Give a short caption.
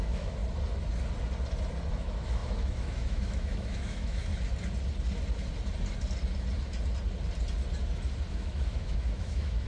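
Freight train tank cars, boxcars and a covered hopper rolling past close by: a loud, steady rumble of steel wheels on the rails.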